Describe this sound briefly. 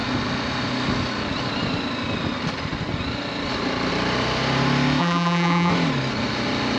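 BMW G310GS motorcycle's single-cylinder engine running under way.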